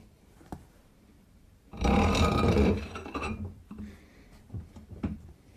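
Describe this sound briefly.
A small lawn tractor wheel and tire being handled and set down over the threaded post of a mini tire changer: a few light knocks.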